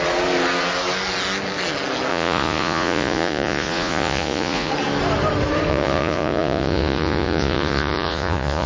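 Several bilcross race cars' engines running hard together, a blend of engine notes rising and falling as the drivers rev through the bends.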